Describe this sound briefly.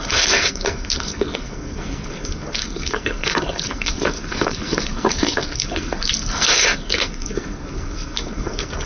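Close-up eating sounds: a meal of rice, red lentils and potato curry being chewed and crunched.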